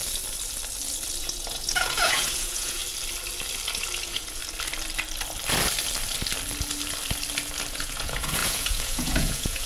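Boiled eggs frying in hot mustard oil in a kadai: a steady sizzle with dense crackling, flaring up briefly a few times as more eggs go into the oil.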